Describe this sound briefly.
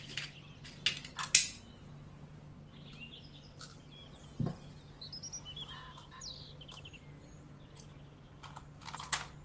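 Small plastic clicks and taps as a plastic toy airplane is pried apart with a small screwdriver.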